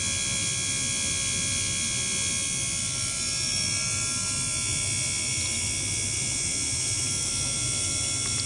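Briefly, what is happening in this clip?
Ultrasonic transducer system running in a water tank: a steady electrical hum and hiss with several faint high whining tones held throughout.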